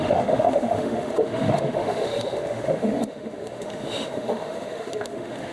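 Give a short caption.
A scuba diver breathing through a regulator, heard underwater through the camera housing.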